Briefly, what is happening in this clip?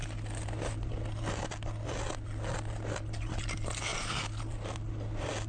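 Biting and chewing packed freezer frost: dense, rapid crunching and crackling that goes on without a break, over a steady low hum.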